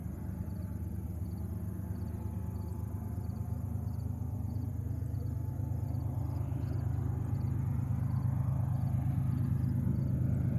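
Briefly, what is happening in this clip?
Low rumble of an approaching freight train's GE diesel locomotives, growing steadily louder, with insects chirping steadily over it.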